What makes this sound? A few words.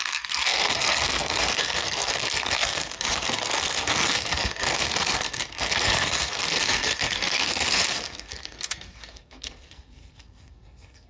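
plastic bag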